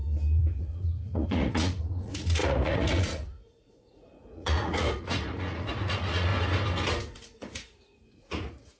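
Pool balls rolling across the table after the break, with a run of sharp clacks as they strike one another and the cushions in the first few seconds. A second cluster of knocks and rolling follows about halfway through, then a few isolated clicks.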